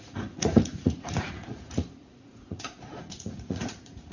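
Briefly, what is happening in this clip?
A plastic seal strip being cut with a small blade and peeled from around the lid of a metal popcorn tin: irregular scrapes, crinkles, clicks and taps against the tin.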